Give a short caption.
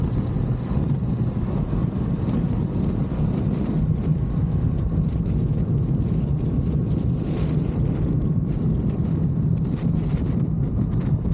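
Ducati DesertX's 937 cc L-twin engine running steadily under way, with wind noise on the microphone.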